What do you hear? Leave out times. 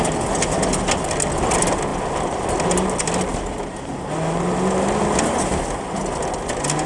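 Comp safari off-road racer's engine running steadily, heard from inside the cab.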